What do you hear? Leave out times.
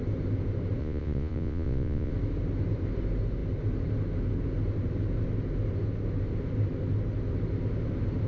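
Rostselmash RSM 2375 tractor's turbocharged diesel engine running steadily while the tractor is driven, heard from inside the cab as an even low drone.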